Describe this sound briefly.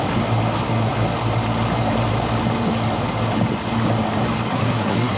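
Dishwasher running: a steady motor hum with water rushing through the pump underneath.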